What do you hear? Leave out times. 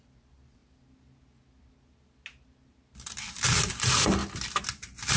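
A cleaver slicing a cabbage wedge on a wooden cutting board.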